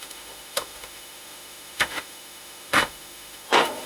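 Four sharp metallic clicks of small wire cutters gripping and pulling the cut-off pin stubs of a removed chip from a circuit board's pads, spaced about a second apart; the last is the loudest, with a short ring.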